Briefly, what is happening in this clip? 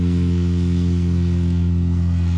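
A Stemme self-launching motorglider's engine and propeller running at takeoff power on its ground roll, a steady drone that slowly fades as it moves away down the runway.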